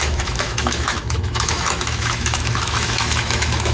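Parchment paper being peeled slowly off a thin layer of fathead pizza dough, giving a run of soft, irregular crackles and ticks over a faint steady low hum.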